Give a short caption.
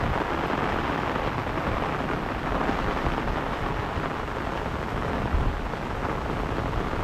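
Heavy rain falling steadily on flooded rice paddies, grass and river water, a constant hiss.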